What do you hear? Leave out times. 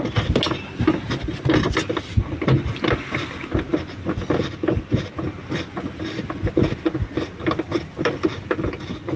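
Irregular metallic clicks and knocks of a socket wrench and steel seat-frame parts being handled while the seat bracket bolts are undone.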